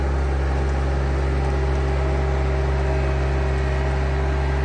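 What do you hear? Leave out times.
John Deere X700-series garden tractor engine running at a steady speed with an even, low hum.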